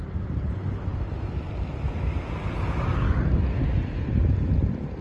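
Wind buffeting the microphone over a steady low engine rumble from a vehicle, with a broader rushing swell about halfway through.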